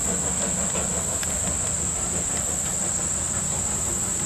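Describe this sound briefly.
Norfolk and Western #475 steam train running away into the distance, its steam and the clatter of wheels on the rails fading steadily.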